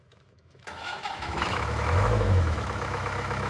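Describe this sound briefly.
A few scattered clicks and knocks.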